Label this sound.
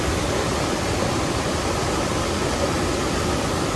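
rain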